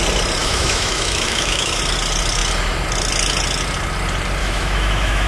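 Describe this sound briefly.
Terra-Gator 8103 lime spreader running while spreading lime: a faint, steady low engine drone, with a couple of brief clicks.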